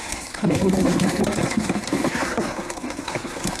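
Water dripping and splattering, with catfish flopping, as a hoop net is rolled to spill its catch into a lug. It comes as many irregular small knocks and splashes, with a louder burst a little over half a second in.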